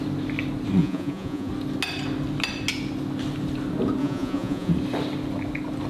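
Metal knife and fork clinking and scraping on a ceramic plate while cutting pancakes: a few sharp, ringing clinks spread a second or more apart, over a steady low hum.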